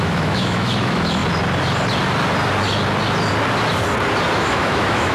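Steady vehicle noise with short, high bird chirps repeating throughout.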